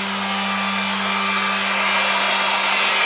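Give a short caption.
Electric machinery running continuously.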